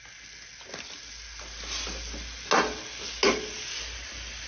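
Raw chicken pieces beginning to sizzle in an aluminium pan on a gas stove, the sizzle building after about a second. A metal ladle knocks against the pan twice, each knock ringing briefly.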